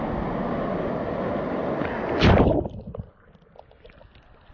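Rough ocean surf rushing and churning around a camera held at the water's surface, then a loud splash about two and a half seconds in as a breaking wave hits. After it the sound drops low, with faint crackles.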